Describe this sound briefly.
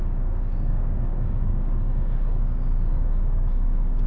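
Steady low rumble of street traffic, with a few faint, brief bird chirps scattered through it.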